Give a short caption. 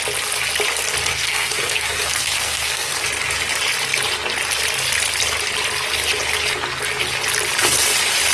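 Bathtub filling from a running tap.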